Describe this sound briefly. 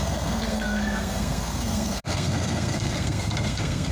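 Diesel tractor engine running steadily under load while driving a front-mounted wheat reaper.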